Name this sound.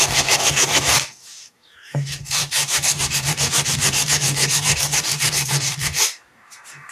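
sanding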